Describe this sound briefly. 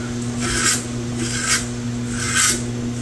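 Gem G-Bar single-edge safety razor scraping through lather and stubble in short, faint strokes.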